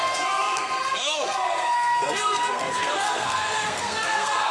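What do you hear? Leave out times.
Basketball game in a large gym: a ball bouncing on the hardwood court, shoe squeals and voices echoing through the hall.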